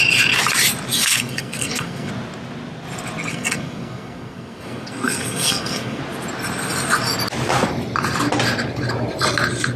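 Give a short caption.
Paper business cards being handled and slid into a small wooden card box: scattered light scrapes, taps and rustles.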